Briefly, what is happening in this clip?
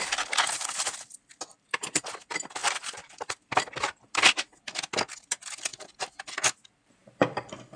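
Parts of a heat-set insert press kit being unpacked from a cardboard box and set down on a wooden table.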